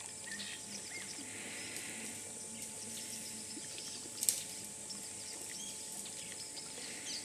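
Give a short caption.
African elephant feeding in a tree: branches and twigs crack and rustle.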